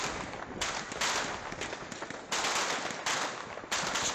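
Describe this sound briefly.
New Year's fireworks, many going off at once.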